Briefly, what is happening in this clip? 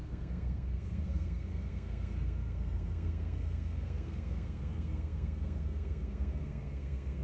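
Heavy diesel engines of bulldozers working in mud, running steadily with a deep rumble.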